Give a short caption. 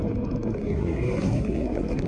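Steady low rumble of wind on the microphone, with a few faint clicks.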